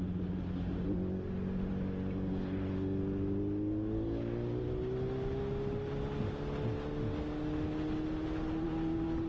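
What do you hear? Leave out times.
Suzuki Hayabusa's inline-four engine on the move, with wind noise.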